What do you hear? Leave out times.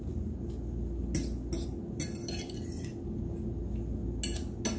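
Metal fork beating eggs with chopped tomato and onion leeks in a ceramic bowl, clinking against the bowl in irregular taps.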